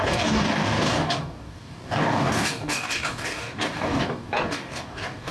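Household belongings and gear being handled and loaded: a run of knocks and clatters, with two longer stretches of scraping or rustling, one near the start and one about two seconds in.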